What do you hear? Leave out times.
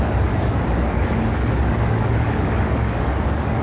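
Steady outdoor background noise: a low rumble and hiss of street traffic.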